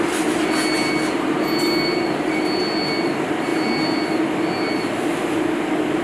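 Chopped food frying in a stainless steel pan on an induction hob and being stirred, a loud, steady sizzle over a steady hum, with a faint high-pitched tone that comes and goes about once a second.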